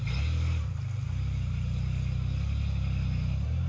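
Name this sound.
truck engine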